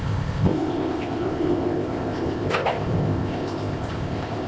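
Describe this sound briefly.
Steady rumbling kitchen noise.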